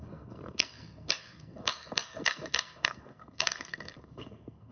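A dry dog bone handled on concrete: a quick, uneven run of sharp clicks and knocks over about three seconds.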